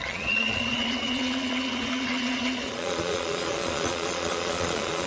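Vitek electric hand mixer switched on, its motor whine rising as it spins up and then running steadily as the beaters whip eggs, yolks and sugar in a glass bowl into a fluffy sponge-cake batter. Its tone changes about two and a half seconds in.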